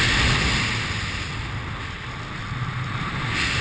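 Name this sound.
wind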